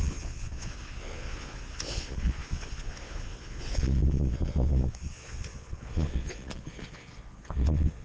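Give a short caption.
Pivot Firebird mountain bike descending rocky dirt singletrack: tyres crunching and rolling over dirt and rock, with frequent short knocks and rattles from the bike.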